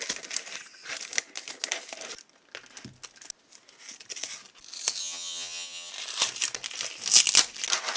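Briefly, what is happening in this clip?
Hands crinkling and tearing the gold and silver foil wrapper of a Grand Ferrero Rocher, in uneven bouts of crackling with short pauses.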